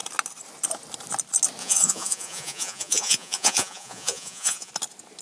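Long metal unhooking pliers clinking against a lure's hooks and hardware as they are worked free from a pike's mouth: irregular sharp metallic clicks and jangles.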